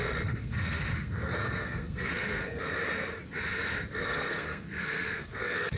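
A person panting hard and steadily, about two breaths a second, out of breath from the ride. Light wind rumble on the microphone at the start and again near the end.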